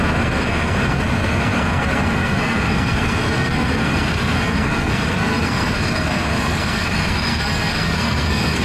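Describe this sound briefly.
Steam locomotive 3526, a C35-class 4-6-0, approaching slowly.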